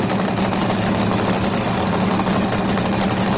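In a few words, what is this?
drag car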